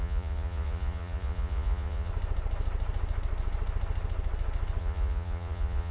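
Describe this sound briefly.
Ural sidecar motorcycle's air-cooled flat-twin engine idling steadily after a cold start.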